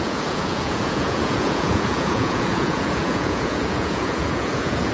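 A steady, even rushing noise with no distinct events or rhythm.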